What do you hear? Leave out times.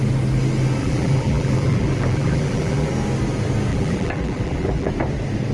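Woodworking machinery running with a steady low hum over a constant hiss.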